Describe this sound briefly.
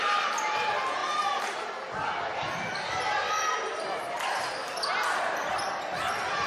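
Gym crowd talking and calling out over basketballs bouncing on a hardwood court, with many short knocks and thuds.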